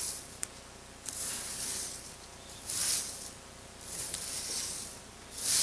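Twig broom sweeping snow: repeated swishes roughly every second and a half, the loudest near the end, with one sharp click just over half a second in.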